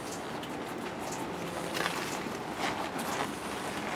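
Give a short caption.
Metal gladhand couplers on a semi truck's air lines clacking and clicking as they are fitted and twisted to lock onto the trailer's couplings.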